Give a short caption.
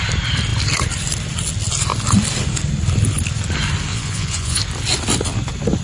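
Scattered light clicks and crackles of macaques climbing on a tree trunk and branches.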